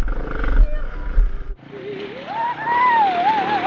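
Low wind-and-engine rumble from a moving dirt bike that cuts off suddenly a little before halfway. Then a man lets out one long howling whoop that rises, holds and warbles up and down near the end: his verdict on the first day's riding.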